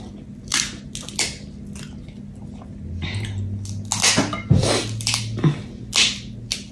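Cooked crab leg shells being cracked and snapped apart by hand: a string of sharp cracks, the loudest about half a second in, again half a second later, and three more from about four to six seconds in, with smaller crunches between.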